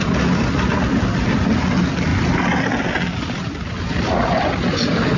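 Outdoor ice-rink ambience: a steady low rumble and hiss, with faint voices of skaters now and then.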